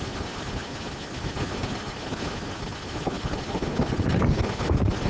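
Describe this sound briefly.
Steady room-tone hiss.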